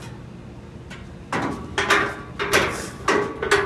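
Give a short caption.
Metal folding chairs clanking against each other and the chair rack as one is shoved into the stack.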